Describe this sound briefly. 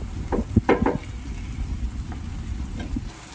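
Brinjal slices shallow-frying in oil on a pan, with a steady sizzle. A metal spatula scrapes and taps against the pan in short clusters of strokes.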